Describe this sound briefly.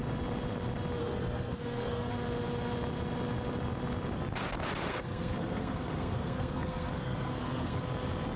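RC airplane's motor and propeller running at steady cruise with a high, even whine, heard from a camera on the airframe over wind rushing past.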